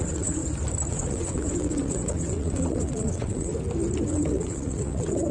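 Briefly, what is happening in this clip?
Several German racing pigeons cooing, their low warbling coos overlapping without a break.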